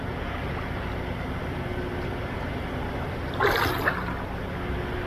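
Steady low rumble of a large ship's engines, with a faint constant hum. A short, louder noise breaks in about two-thirds of the way through.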